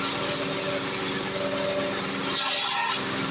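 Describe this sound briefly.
Grass chopper machines running, driven by a red stationary engine with a steady drone, shredding leafy branches as they are fed in.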